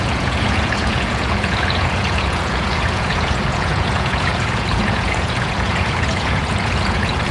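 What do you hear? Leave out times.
Water of an artificial backyard stream trickling and pouring steadily.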